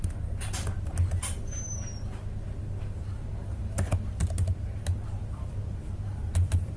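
Computer keyboard typing: irregular key clicks, singly and in short runs, over a steady low hum.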